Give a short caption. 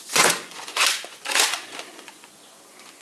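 A toy foam-dart blaster being primed and fired again and again: a run of sharp clicks and snaps in loose, irregular groups.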